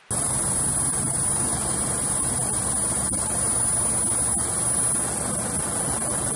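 Helicopter turbine and rotor noise heard from aboard: a loud, steady rush with a high steady whine, starting abruptly about half a second in and cutting off just before the end.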